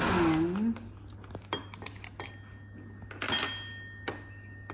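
Light clinks and taps of a small glass lacquer bottle, its cap and a mixing stick against a small ceramic dish and a plastic-covered tabletop, with one sharper knock about three and a half seconds in as the bottle is set down. A short murmur of voice comes near the start.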